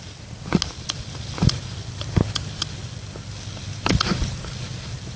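Scattered short clicks and knocks of a phone being handled while it is carried and swung around, with one louder knock a little past the middle.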